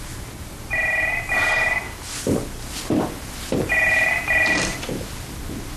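A telephone ringing in a double-ring pattern, two short rings close together, heard twice about three seconds apart. Between the rings come three short dull thumps.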